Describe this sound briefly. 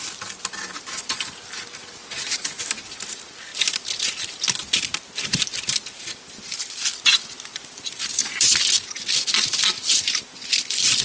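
Dry dead branches and twigs rustling, cracking and snapping as they are gathered and dragged through the forest undergrowth, with irregular sharp snaps throughout and two longer spells of dense rustling.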